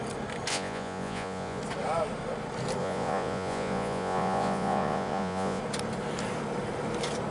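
Cummins ISX diesel of an MCI D4505 coach running at low speed, heard from inside the passenger cabin as a steady hum. Short rattles and clicks from the interior sound throughout.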